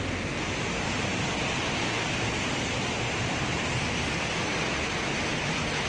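Heavy rain falling steadily with wind, a continuous even hiss.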